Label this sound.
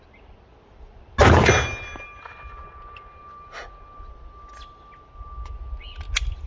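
pistol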